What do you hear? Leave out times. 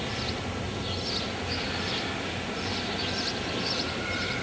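Outdoor ambience with many small birds chirping continuously over a low, steady background noise.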